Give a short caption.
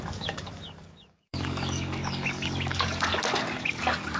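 A brood of ducklings peeping: many short, high cheeps scattered throughout over a low steady hum.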